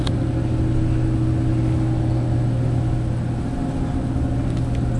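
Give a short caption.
Steady electrical hum of refrigerated vending machines, their cooling compressors and fans running, with a few light clicks.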